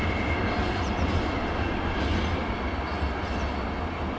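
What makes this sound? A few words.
freight train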